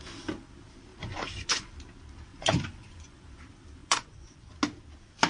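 Scattered clicks and knocks of tools and power-tool parts being handled on a workbench, about six sharp taps at uneven intervals.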